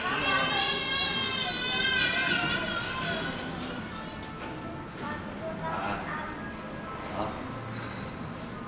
mainz, templerstraße: hotel - the city, the country & me: hotel foyer
the city, the country & me: may 7, 2016